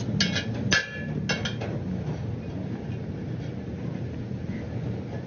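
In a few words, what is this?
metal tools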